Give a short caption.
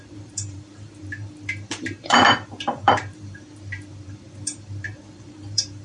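Kitchen handling sounds while chili pieces are placed in a stainless steel pan: two short knocks.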